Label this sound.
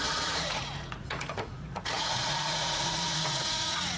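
electric screwdriver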